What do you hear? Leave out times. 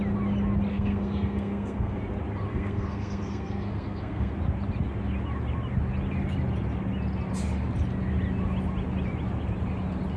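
Scattered bird chirps and calls over a steady low hum.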